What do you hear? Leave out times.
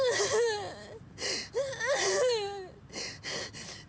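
A woman crying hard. Several wavering, pitched wailing sobs are broken by sharp, gasping intakes of breath.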